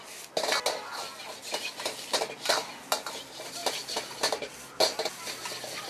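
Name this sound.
wok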